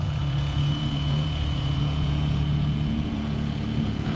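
Handheld electric fillet knife running steadily as its serrated blades cut a striped bass fillet away from the skin: a low motor hum with a thin high whine above it.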